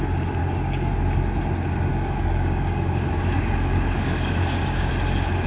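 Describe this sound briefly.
Diesel engines of Kubota rice combine harvesters running steadily at a constant speed, a low, even drone with no revving.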